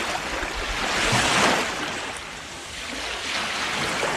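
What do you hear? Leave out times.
Small waves breaking and washing up a sandy beach.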